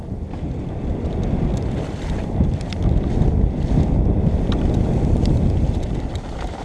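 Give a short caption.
Wind buffeting a helmet-mounted camera's microphone on a fast downhill mountain bike run, mixed with the tyres rolling over the dirt trail and scattered clicks and rattles from the bike over bumps.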